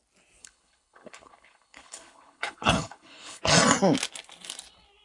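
A person eating close to a lapel microphone: faint mouth clicks and chewing, then two loud throat sounds about three seconds in, a short one followed by a longer one with a rasping voice in it.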